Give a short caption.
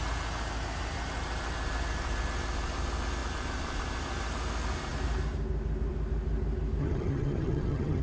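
LS1 5.7 L fuel-injected V8, freshly started, idling steadily.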